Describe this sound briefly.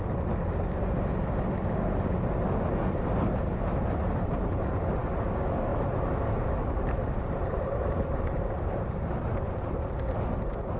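Yamaha XMAX scooter's single-cylinder engine running at steady road speed, under a dense rush of wind and road noise, its pitch drifting a little as the throttle eases and opens through the bends.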